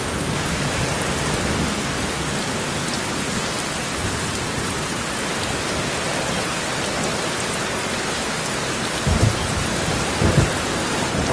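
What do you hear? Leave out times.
Steady heavy rain with rolling thunder.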